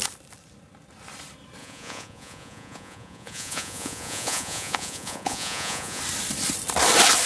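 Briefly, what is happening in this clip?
Hands crumbling and squeezing dry sand-and-cement mix: gritty crunching and rustling of the powdery clumps breaking apart.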